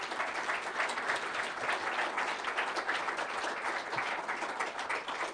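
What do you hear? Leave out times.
Audience applauding: many hands clapping steadily.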